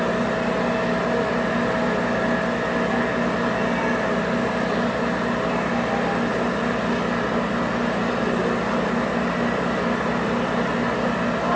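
Steady room tone: a constant low hum and hiss with a faint, unbroken high tone, unchanging throughout.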